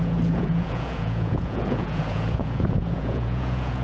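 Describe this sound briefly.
Small fishing boat's engine running steadily while under way, with wind buffeting the microphone.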